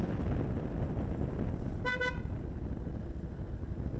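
Motorcycle riding along at steady road speed, its engine and road noise making a steady low rumble, with one short horn beep a little over one and a half seconds in.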